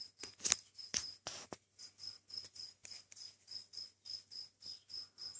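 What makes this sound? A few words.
cricket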